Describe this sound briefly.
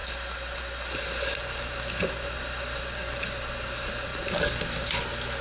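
Scattered sharp clicks and clinks as nuts are undone by hand at the back of a Patton high-velocity fan's motor and the motor is handled against its wire grill. A faint steady hum runs underneath.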